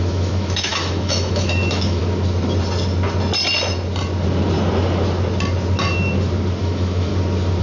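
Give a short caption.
Metal pots and utensils clinking and knocking now and then, several strikes ringing briefly, over a steady low hum.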